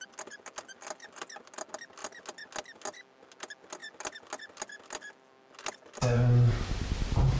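Steel winding bars clicking and clinking in the winding cone of a garage door torsion spring as the spring is wound up a quarter turn at a time, a quick irregular run of light metallic clicks. About six seconds in, louder metal clanking and knocking takes over.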